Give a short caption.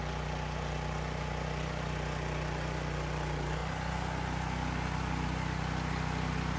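Small gasoline engine of a rear-tine garden tiller running steadily under load as its tines churn sand into the soil, growing louder as the tiller comes closer.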